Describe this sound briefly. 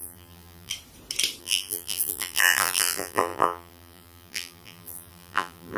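Small plastic containers and tubes being handled and emptied: irregular clicks and taps.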